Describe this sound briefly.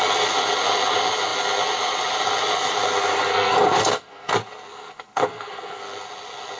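VEF portable transistor radio hissing with short-wave static from its speaker while being tuned.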